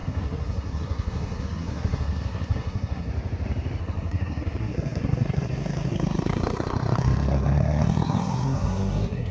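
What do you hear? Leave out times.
Motorcycle engine running, its pitch rising and falling with the throttle.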